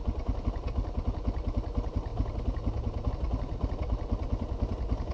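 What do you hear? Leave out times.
2006 Suzuki DR650SE's single-cylinder four-stroke engine, heard from the rider's helmet with wind on the microphone.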